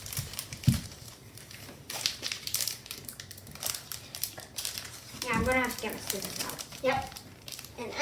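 Foil wrapper of a Pokémon trading-card booster pack (Rebel Clash) crinkling in the hands as it is opened, a rapid run of crackles. A brief voice is heard twice in the second half.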